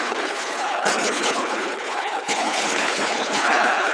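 Spectators in an indoor roller hockey rink making a steady din of many voices, with a few faint clicks of sticks and ball on the rink floor.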